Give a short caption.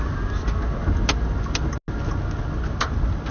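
Car cabin on the move in a storm: a steady low road and engine rumble under a haze of rain.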